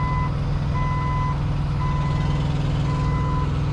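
Forklift backup alarm beeping as it reverses: a steady high beep about half a second long, once a second, five times in all, over the steady hum of an engine running.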